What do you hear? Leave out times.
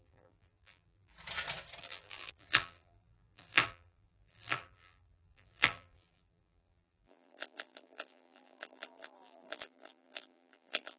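Kitchen handling sounds: scattered light knocks and clicks.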